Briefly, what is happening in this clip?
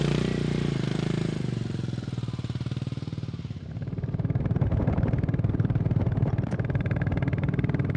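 A few light clicks over quiet ground.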